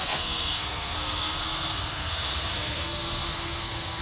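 Electric radio-controlled model aircraft built as a flying doghouse, its motor and propeller running with a steady whine that drifts slightly in pitch, over a rough background noise.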